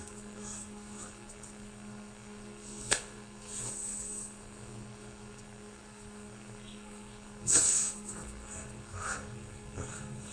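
A steady low hum, with a few sharp taps from hands signing and a short breathy puff about seven and a half seconds in, the loudest moment.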